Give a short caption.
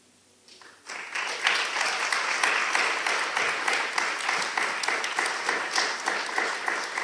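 The last acoustic guitar notes ring out and fade.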